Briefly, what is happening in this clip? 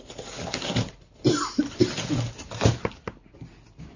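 Alaskan Malamute tearing apart a corrugated cardboard box with its teeth and paws: repeated bursts of ripping and crunching cardboard with short pauses between.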